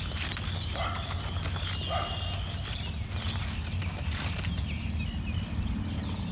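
Kentucky Mountain Saddle Horse stepping on soft dirt as it walks and turns, with scattered short clicks over a steady low rumble.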